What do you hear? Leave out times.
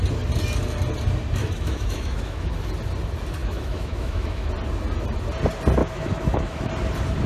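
Passenger train running, heard from inside the carriage.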